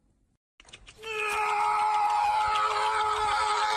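A long, loud, high cry held at nearly one pitch for about three seconds, sagging slightly, starting about a second in and cutting off abruptly.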